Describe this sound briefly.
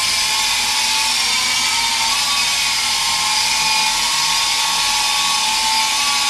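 Small electric radio-controlled helicopter hovering: a steady high-pitched motor whine over the hiss of the rotor, its pitch drifting gently up and down as the throttle is worked to hold the hover.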